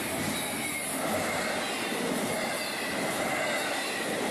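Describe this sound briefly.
Florida East Coast Railway intermodal freight cars rolling past close by: a loud, steady rumble and clatter of wheels on the rails.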